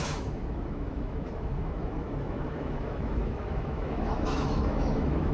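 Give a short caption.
Steady low rumble of a docked harbour ferry's engines, with short bursts of loud hiss.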